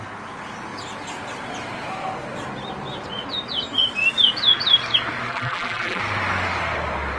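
Caged songbird, a 'bully', singing a quick run of about ten sharp, sliding chirped notes lasting under two seconds, starting about three seconds in. A background rushing noise with a low rumble swells and fades after it.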